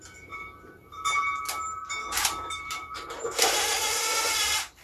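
Metal clinks and rattles as a socket and tool are fitted to the seat bolt. Then, about three and a half seconds in, a cordless drill runs for a bit over a second, backing out the 8 mm seat bolt, and stops.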